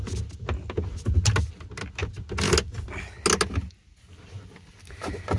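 Nylon webbing strap being pulled through the metal D-ring of a kayak seat: rustling and scraping with light clinks, with two louder scrapes about two and a half and three and a half seconds in.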